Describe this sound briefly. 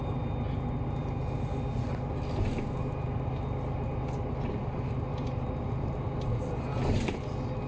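Inside a moving Solaris Urbino 18 articulated city bus: its DAF diesel engine running with a steady low drone over road rumble.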